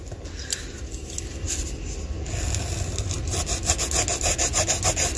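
Pencil point scratching on a paper workbook page, going back and forth over the same line in quick repeated strokes, louder in the second half.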